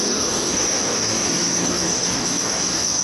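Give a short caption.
A steady, high-pitched chorus of insects droning in the roadside trees, unbroken throughout, over a faint low background hum.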